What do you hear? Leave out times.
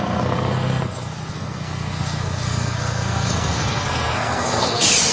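Heavy trucks, DAF and Scania tractor units, driving past one after another, their diesel engines swelling as each one nears and passes.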